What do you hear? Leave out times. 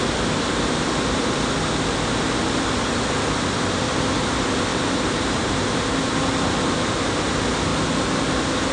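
Steady rushing noise with a faint hum of a few steady tones underneath, unchanging and without any knocks or sudden sounds.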